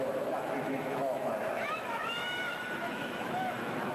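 Indistinct voices in an indoor skating arena on an old camcorder soundtrack, with one high, drawn-out shout about two seconds in.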